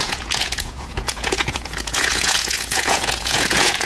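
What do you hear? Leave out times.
Foil trading-card packs being handled and torn open.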